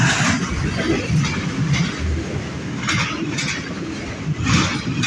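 CN freight train rolling past: a steady low rumble with rushing bursts of noise recurring every half second to a second.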